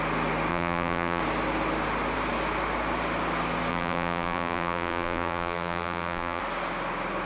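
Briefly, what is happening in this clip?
Heavy diesel engines running inside a metal shop building as farm machines are moved.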